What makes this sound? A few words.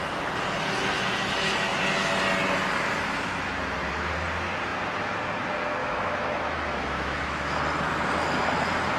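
jet airliner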